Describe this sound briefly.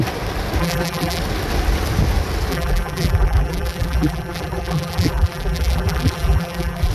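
Heavy rain falling on a car's roof and windscreen, heard from inside the moving car over a steady low road rumble.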